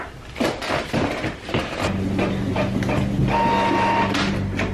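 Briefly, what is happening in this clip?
Clicks.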